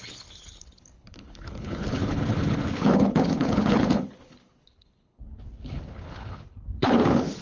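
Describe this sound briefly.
Paint-filled glass jars and plastic bottles being dropped and smashing, in separate crashes.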